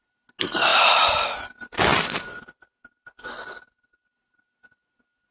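A man's long, heavy exhale close to the phone's microphone, then a sharper, louder puff of breath about a second later and a short one after that.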